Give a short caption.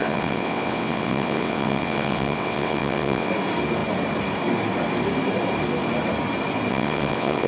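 Steady bubbling and sizzling from a large kadai of hot oil deep-frying gulab jamun over its burner, with a couple of faint clicks.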